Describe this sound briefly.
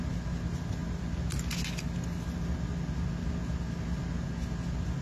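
Steady low hum of room noise.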